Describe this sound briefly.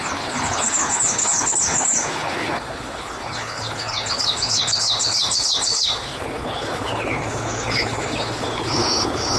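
Several songbirds singing against a steady low background hum.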